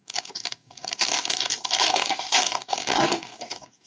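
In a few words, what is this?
card pack wrapper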